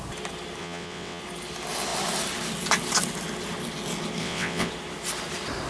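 Tape being peeled slowly off a model railway scenery base, tearing away glued static grass fibres: a faint rustling that starts about one and a half seconds in, with a few small ticks.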